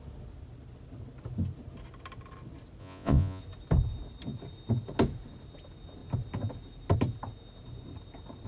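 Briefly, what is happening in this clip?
Hard carbon-fibre mirror covers being handled, with scattered clicks and knocks.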